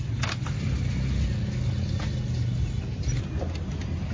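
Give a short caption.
Dense street traffic of motorbikes, motorbike tuk-tuks and cars running and passing close by, a steady engine noise throughout.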